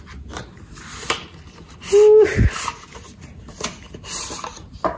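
A pen box being slid out of its cardboard sleeve: faint rustling and scraping of card, with a few light clicks. About two seconds in comes a short, louder pitched sound that drops sharply in pitch.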